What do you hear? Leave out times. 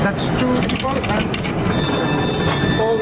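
Voices of passengers chatting aboard a streetcar over steady vehicle and street noise.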